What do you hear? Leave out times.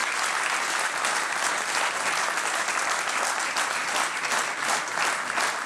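A theatre audience applauding.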